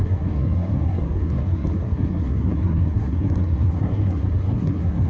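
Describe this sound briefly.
Cummins ISL9 diesel engine of a 2010 NABI 40-SFW transit bus, heard from the rear of the passenger cabin, running with a steady low drone.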